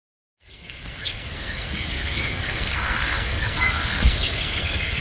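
Silence for about a second, then outdoor ambience fades in: several birds chirping and calling in short high notes over a low steady rumble, with a single soft bump about three-quarters of the way through.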